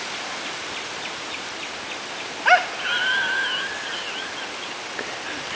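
Steady outdoor background hiss with faint scattered chirps; about two and a half seconds in, a distant pitched call starts sharply and is held for nearly two seconds.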